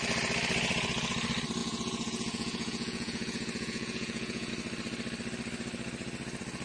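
Engine-driven water pump running steadily with a rapid, even chugging as it pumps water through its hose. It grows gradually fainter.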